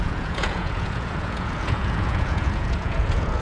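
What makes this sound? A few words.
siren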